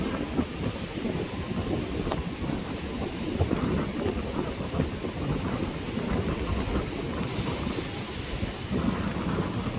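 Wind buffeting the microphone in uneven gusts over the steady wash of surf breaking on a sandy beach.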